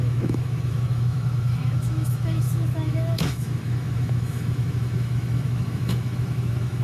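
A steady low mechanical hum throughout, with one sharp click a little under three and a half seconds in.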